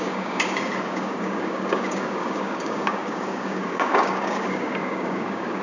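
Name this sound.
lens parts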